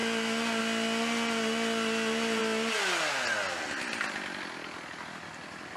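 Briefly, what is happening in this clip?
Chainsaw cutting hazel stems.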